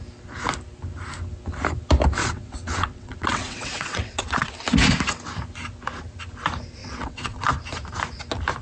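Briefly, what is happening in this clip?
Lego overhead-cam vacuum engine running.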